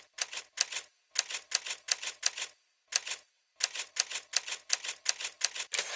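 Typewriter keys striking one by one, about twenty sharp clacks at an uneven typing pace with a short pause midway. Near the end comes a longer, louder noisy sweep.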